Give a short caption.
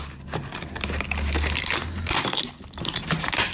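Stiff plastic blister packaging being cut with a knife and prised open: irregular crackling and crinkling of the plastic, with sharp snaps as it gives.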